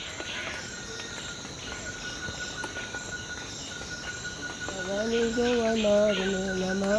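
Steady trilling of crickets and other insects, with small chirps over it. About four and a half seconds in, a single voice begins singing long, held notes that step slowly in pitch.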